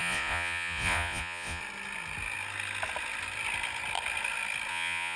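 Two-stroke chainsaw idling after a felling cut, its engine note dipping and rising briefly, with a few sharp knocks or cracks.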